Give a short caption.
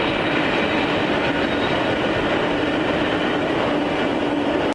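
Intermodal freight train rolling past.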